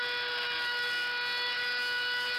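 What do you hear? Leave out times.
Small electric router held upside down, running at full speed with a loud steady whine while the edge of a chrome-plated metal guitar bridge is trimmed against its bit.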